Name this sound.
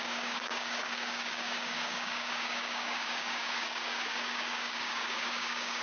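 hiss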